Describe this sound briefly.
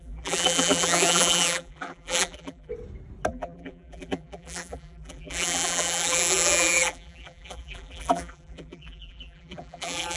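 Cordless drill-driver driving screws through steel hairpin-leg mounting plates into a wooden slab.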